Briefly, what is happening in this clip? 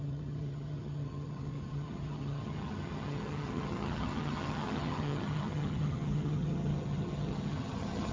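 Class 168 Turbostar diesel multiple unit with its underfloor diesel engines running.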